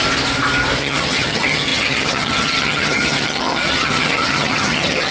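Water running steadily from a kitchen tap into a stainless-steel sink as hands are washed under it.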